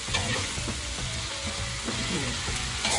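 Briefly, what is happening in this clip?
Stir-frying in a wok: tapioca noodles and Chinese cabbage sizzle steadily in hot lard, while a metal spatula scrapes and knocks against the wok a few times.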